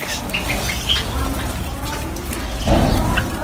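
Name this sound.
birds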